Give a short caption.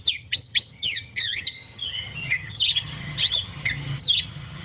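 Oriental magpie-robin (kacer) singing a fast, loud run of sharp whistled notes and quick sweeping phrases, with a steady low hum beneath.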